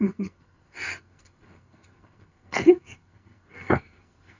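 Stifled laughter from a person close to the microphone: a few short breathy exhales and snorts with pauses between them, the loudest a little before three seconds in.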